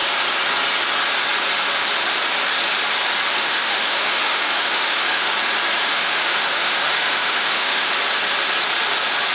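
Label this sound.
steam locomotive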